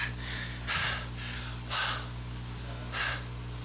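A man breathing hard into a handheld microphone: four or five short, faint breaths about a second apart, over a steady low electrical hum.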